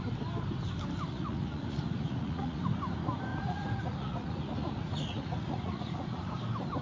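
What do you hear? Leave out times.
Outdoor yard ambience of chickens clucking.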